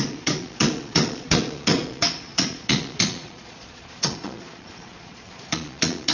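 Hand hammer tapping on a steel shaft and gear, about three strikes a second. A run of about ten ringing metal-on-metal knocks, a pause with a single strike, then three more near the end.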